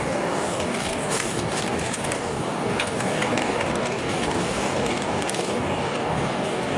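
Steady running noise heard from inside a moving vehicle, with scattered light clicks and rattles.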